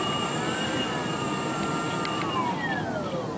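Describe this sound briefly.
Electric motor and propeller of a Carbon-Z T-28 model airplane whining as it taxis at low throttle, its pitch wavering up and down.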